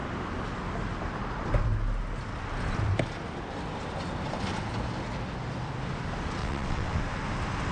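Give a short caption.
Riding an electric scooter along a busy road: a steady low rumble of the ride, with car traffic passing alongside and swelling louder a couple of times.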